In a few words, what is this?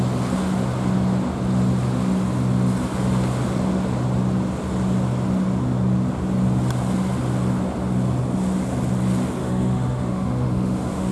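ship engine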